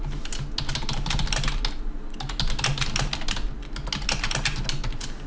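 Computer keyboard typing in quick runs of keystrokes, with a short pause a little past two seconds in.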